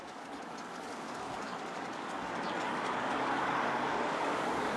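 A passing vehicle on the road: a rushing noise that swells over a few seconds, loudest near the end.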